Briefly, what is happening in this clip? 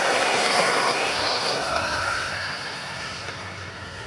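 Electric radio-controlled cars running on asphalt, their motors whining.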